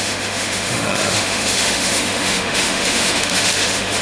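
Steady machine hum with a hiss over it, unchanging throughout, like a fan or motor running in the room.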